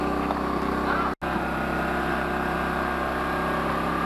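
Steady drone of a small engine running at constant speed. The sound cuts out completely for an instant about one and a half seconds in.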